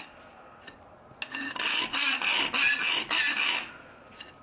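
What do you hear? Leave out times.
Round file rasping back and forth across the edge of a brass plate clamped in a bench vise.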